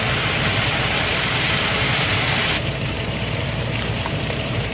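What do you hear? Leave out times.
Steady kitchen hiss with a low hum under it, and a few light clinks of metal tongs against a ceramic bowl as stir-fry is served from the pan.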